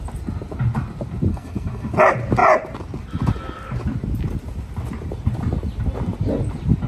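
Kathiyawadi horse cantering on a lunge line, its hooves thudding on packed dirt in a quick rhythm. About two seconds in, a dog barks loudly twice, half a second apart.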